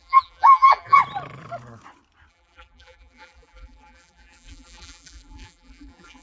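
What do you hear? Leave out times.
Dogs yelping and whining while playing.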